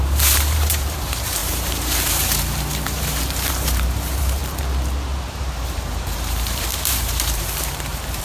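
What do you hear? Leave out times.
Dry branches and leaves rustling and twigs cracking as a person pushes an arm into a brush thicket.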